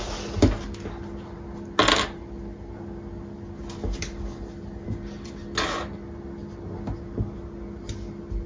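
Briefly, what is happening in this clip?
Hands handling and smoothing swimsuit fabric on a table.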